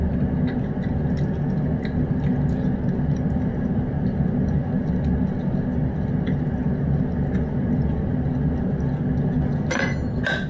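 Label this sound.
fork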